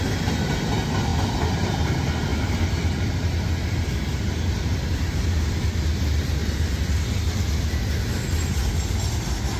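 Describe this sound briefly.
CSX manifest freight train's cars rolling steadily past: a continuous deep rumble of steel wheels on the rails.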